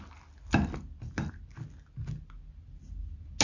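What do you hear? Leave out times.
Hands squishing and kneading a bowl of slime mixed with soft clay, foam and small plastic beads: continuous sticky crackling and popping.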